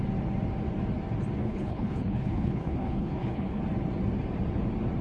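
Steady cabin noise inside a Boeing 777-300ER airliner climbing out after takeoff: the even roar of its GE90 jet engines and the airflow over the fuselage, with a faint steady hum above it.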